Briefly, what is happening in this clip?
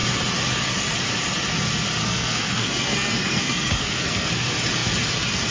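Mehano N scale electric model trains running around their track loops: a steady whir of small motors and wheels on rail.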